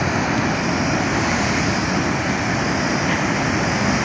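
Surf breaking on a rocky shore, a steady rushing of waves without a break.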